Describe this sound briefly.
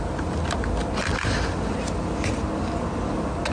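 Plastic Lego bricks clicking and tapping as they are handled and pressed onto a model: scattered sharp clicks, some in quick little clusters, over a faint steady low hum.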